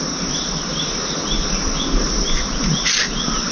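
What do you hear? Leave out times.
Insects buzzing steadily.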